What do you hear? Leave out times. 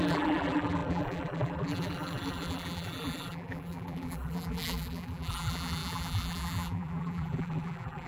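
Road traffic passing: cars and trucks driving by one after another, each swelling and fading.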